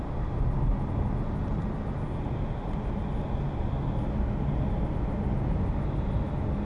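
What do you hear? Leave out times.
Steady road and engine noise inside a moving car's cabin.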